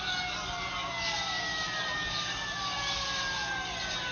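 Fire engine sirens, several sounding at once, each sliding slowly down in pitch and overlapping, over a steady low rumble.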